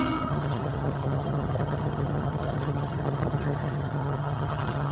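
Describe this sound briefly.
Diesel locomotive running at speed, heard from its cab: a steady low engine drone over wheels running on the rails.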